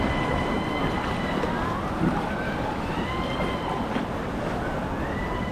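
Rushing, splashing water carrying a rider's tube along the White Water Wadi water slide, with wind buffeting the microphone. Faint high tones hold and slide up and down over the steady rush.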